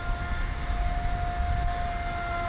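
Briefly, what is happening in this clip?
Small RC model plane's 2200Kv brushless electric motor and 5x5-inch propeller whining steadily overhead. The pitch dips and shifts slightly now and then. A low rumble runs underneath.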